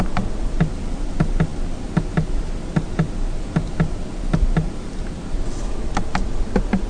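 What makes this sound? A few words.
turn signal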